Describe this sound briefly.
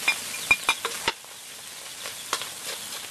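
Native chicken pieces sizzling as they fry in a pan, stirred with a spatula that clicks and scrapes against it.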